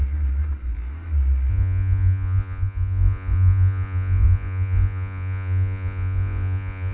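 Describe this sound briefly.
Off-road vehicle engine running as it is driven over a rough, rocky trail, with a heavy low rumble from the ride.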